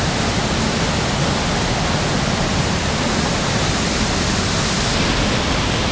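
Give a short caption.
Waterfall and rushing white water in a rocky gorge: a loud, steady rush of water.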